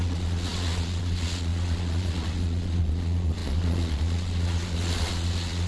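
Wind on the microphone and rushing sea water over a steady low rumble, the hiss surging up and down every second or so.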